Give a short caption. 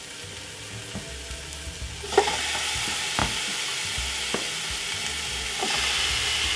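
Chopped onion, spring onion, garlic and thyme sizzling gently in hot oil in a pot.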